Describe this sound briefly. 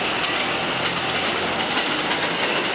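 R160A subway train on an elevated steel structure, approaching and pulling into the station.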